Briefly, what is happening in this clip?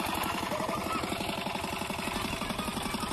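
8 hp single-cylinder water-cooled diesel engine driving an irrigation water pump.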